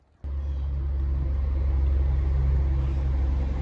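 A steady, low mechanical hum that starts suddenly about half a second in.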